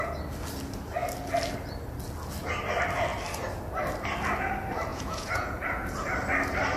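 Dogs barking and yipping, off and on, in short pitched calls.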